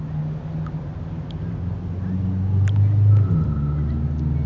Victoria st
Rock sculpture at the bottom of Albert Park
Auckland, New Zealand, 1 October 2010